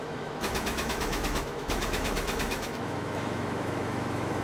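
Air-operated truck jack's pump working in two bursts of about a second each, a rapid even pulsing of about a dozen strokes a second, as its valve is opened to lift the truck; then a steady low hum.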